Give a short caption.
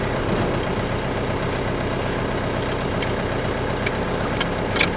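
John Deere 4052 compact tractor's diesel engine idling steadily, with scattered sharp metal clicks and clinks as the top link of the three-point hitch is worked by hand.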